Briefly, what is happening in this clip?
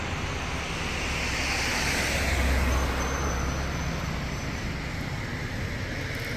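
Road traffic.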